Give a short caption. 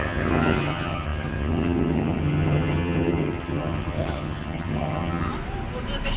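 Street traffic at close range: car engines running and moving slowly through a crossing, a steady low rumble, with passers-by talking.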